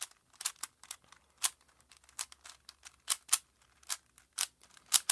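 A Megaminx puzzle being scrambled by hand: a string of sharp plastic clicks as its faces are turned, a few per second at an uneven pace.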